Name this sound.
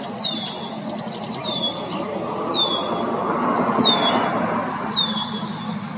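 red-winged blackbird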